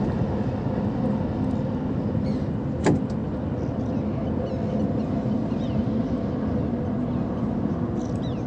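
A steady low motor hum over outdoor background noise, with one sharp knock about three seconds in.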